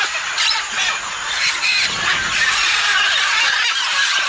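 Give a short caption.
A mixed flock of macaws and parrots calling, many overlapping calls with no pause.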